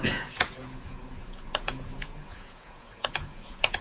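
Computer keyboard keystrokes and mouse clicks: a handful of sharp, irregularly spaced clicks over a faint low hum.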